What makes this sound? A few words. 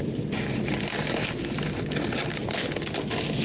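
crinkling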